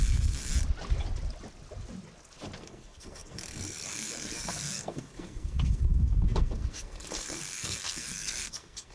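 Conventional fishing reel cranked in three short bursts, each about a second and a half long, as a halibut is pumped and reeled up from the bottom on a bent rod. A low rumble runs underneath.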